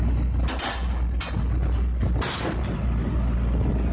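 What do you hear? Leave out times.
Rear-loader garbage truck's engine running steadily while a steel dumpster is tipped and emptied into its hopper, with repeated loud bangs and clanks of the dumpster and its contents hitting the truck.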